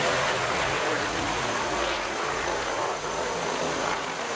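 Twin-engine turboprop airplane's engines and propellers running steadily as it taxis on the apron before its takeoff run.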